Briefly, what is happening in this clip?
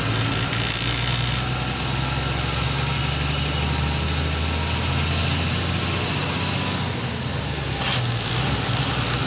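Truck engine running under way, heard from inside the cab.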